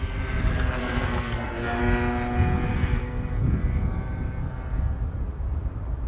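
Jet airliner engines at low taxi power as a jet moves past: a steady whine of several tones that swells about one and a half seconds in and then fades, over a constant low rumble.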